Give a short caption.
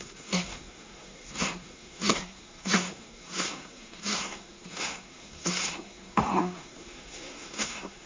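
Kitchen knife chopping coriander leaves on a plastic cutting board.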